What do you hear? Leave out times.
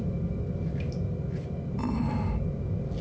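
Safety razor scraping stubble off a lathered neck in many short, sharp strokes over a low steady hum.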